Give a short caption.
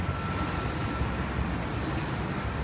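Steady city street traffic noise: cars and other vehicles running past in a continuous low rumble.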